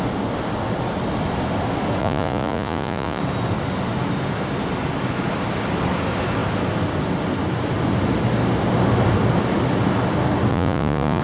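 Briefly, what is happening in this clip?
Steady low rumbling background noise.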